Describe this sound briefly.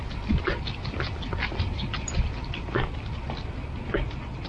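Dry fallen leaves rustling and crackling under a dog's paws as it walks, close to the microphone.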